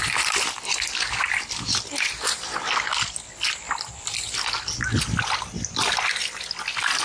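Hands groping through wet mud and shallow water, with irregular squelches, slaps and small splashes.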